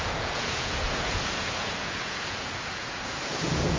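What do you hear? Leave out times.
Thunderstorm: a steady rush of wind and heavy rain.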